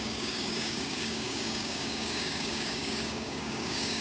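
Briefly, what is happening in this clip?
Forge blower running steadily, a constant rush of air with a low hum, forcing air into a charcoal fire while the blade heats for hardening.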